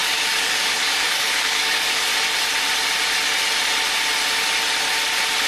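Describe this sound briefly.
Band sawmill with a log carriage on rails running steadily, a constant machine drone with a steady hum.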